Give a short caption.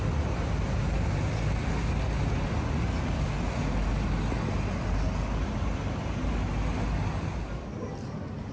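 Street traffic noise on a wet city road: a steady wash of passing cars. It grows louder.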